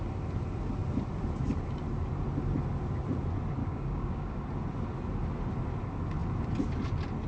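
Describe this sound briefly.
A car driving on a paved road, heard from inside the cabin: a steady low rumble of engine and tyres.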